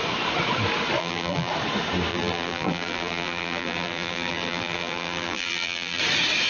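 Steady outdoor background hiss with a few faint soft rustles and one sharp click about two and a half seconds in. About five and a half seconds in, the hiss abruptly turns louder and brighter.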